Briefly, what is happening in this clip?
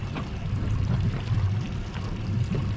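Wind rumbling on the microphone and water lapping against the hull of a small boat drifting on open water. The rumble is steady throughout.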